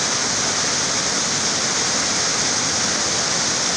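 Muddy floodwater from a river in spate pouring over a weir in a steady rush.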